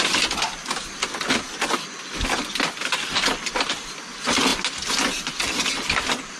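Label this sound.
wood knocking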